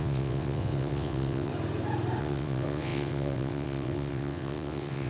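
An engine running steadily at idle, a low even hum, with a few faint ticks.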